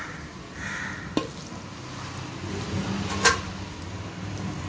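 Metal serving spoon scraping and clinking against a steel pot and plate as cooked rice is served, with two sharp clinks about a second and a half and three and a half seconds in. A low steady hum runs underneath.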